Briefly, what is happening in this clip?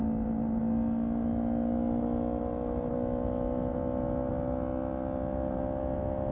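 Honda CB125T's parallel-twin engine running under way, its note creeping slowly upward over wind rush.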